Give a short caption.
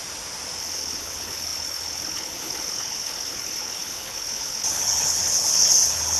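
Steady, high-pitched chorus of forest insects.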